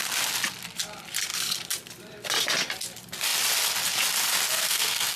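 Tissue paper crinkling and rustling as hands roll and fold it into a wrapped bundle. It eases off for a moment about one and a half seconds in, then comes back dense and continuous.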